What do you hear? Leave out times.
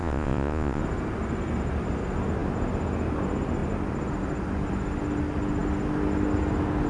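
Diesel-electric locomotive running, a steady heavy engine rumble.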